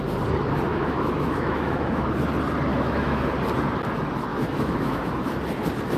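Steady rush of passing road traffic, swelling a little in the first few seconds.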